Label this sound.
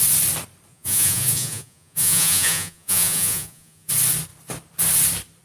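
broom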